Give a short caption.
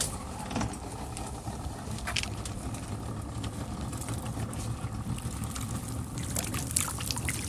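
Small boat's outboard motor running steadily at idle.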